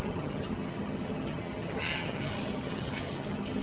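Steady low hum, with faint soft handling noise about two seconds in as a sheet-metal electrical panel cover is picked up and lined up against its box.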